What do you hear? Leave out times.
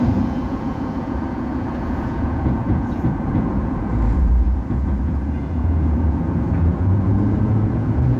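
Soviet 81-717.5A metro car's DC traction motors and gearing whining as the train pulls away, heard from inside the car.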